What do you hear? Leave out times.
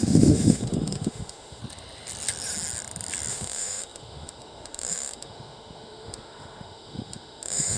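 Fishing reel being cranked in spells, its gears and ratchet giving a high, rattling buzz that starts and stops several times.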